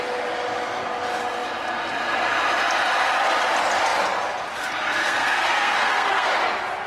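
Road traffic passing close by: tyre and engine noise that swells and fades twice, peaking about three seconds in and again about five to six seconds in.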